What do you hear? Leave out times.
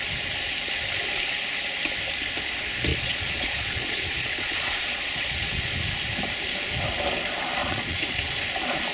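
Steady, faint outdoor hiss.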